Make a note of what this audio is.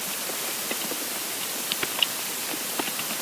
Falling Snow Recorded with a Hydrophone
Falling snow recorded with an Aquarian Audio H2a Hydrophone that was covered by snow that had already fallen and settled. Snow continued to fall and can be heard hitting the location of the hydrophone.
Recorded in the UK on the evening of 11th December, 2022.
The hydrophone was attached to a Zoom F6.
snow, falling-snow, winter, weather, cold